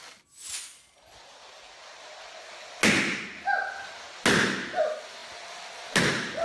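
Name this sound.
balloon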